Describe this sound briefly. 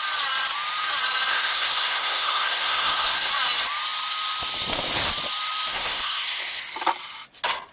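Angle grinder starting up and cutting a metal bar. Its steady high motor whine dips briefly several times as the disc bites, over the loud hiss of the cut.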